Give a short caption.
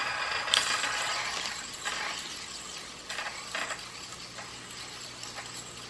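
Small plastic spin top with a magnetic tip spinning on a hard tabletop, a thin metal wire snake stuck to its tip rattling and scraping against the surface in a light buzz.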